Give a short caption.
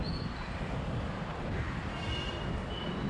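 City street traffic: a steady rumble of passing vehicles, with a few brief horn toots.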